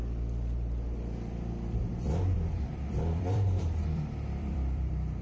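Honda H22 four-cylinder engine in an EK Civic running at a high idle, revved up twice about two and three seconds in and settling back. The owner thinks the high idle could come from pulling up the throttle pedal, or from a vacuum leak.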